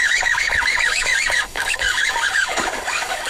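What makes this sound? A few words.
bird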